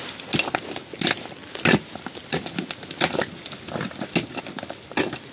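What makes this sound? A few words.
knocking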